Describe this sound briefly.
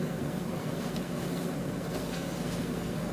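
Four-wheel-drive engine idling steadily, heard from inside the cab.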